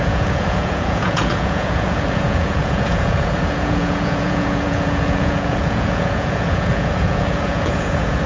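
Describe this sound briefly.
Komatsu mini excavator's diesel engine running steadily while it digs, with a hum from the working machine that comes and goes. A few sharp knocks stand out, as from the bucket striking debris.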